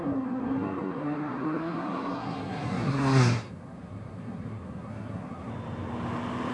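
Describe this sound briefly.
Porsche 911 Turbo S's twin-turbo flat-six accelerating hard, its pitch climbing through the gears with quick upshifts.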